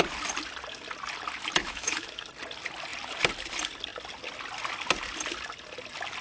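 Uncovered brass waste valve of a hydraulic ram pump cycling: it slams shut with a sharp clack four times, about every second and a half, with water gushing and splashing out of it between slams. Each slam is the valve closing on the flow from the drive pipe, which sends water into the pressure tank and on uphill.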